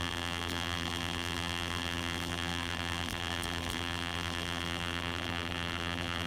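Steady whir of a running woodshop machine, unchanging throughout, with a few light clicks from a tape measure being handled a little past the middle.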